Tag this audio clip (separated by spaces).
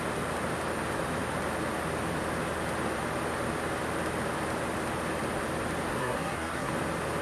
air-conditioning ambiance ambience ambient atmosphere background buzz drone fan hum machine noise vent